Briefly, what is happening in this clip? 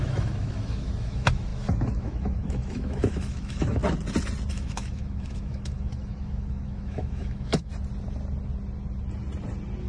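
Scattered clicks, knocks and scrapes of pliers and a long metal rod being poked into the gap between a car seat and the centre console, against plastic trim and seat rails, with some rustling. A steady low hum runs underneath.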